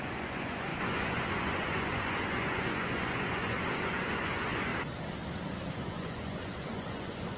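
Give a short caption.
Rushing water of a rocky mountain stream pouring down cascades and small waterfalls, a steady hiss with no other sounds.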